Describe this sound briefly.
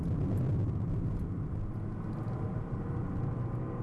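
Fiat 500 Abarth's engine running hard at track speed, heard from inside the cabin along with road noise.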